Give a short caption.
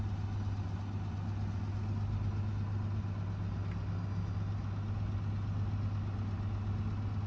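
An engine running steadily at idle: a constant low hum that does not change.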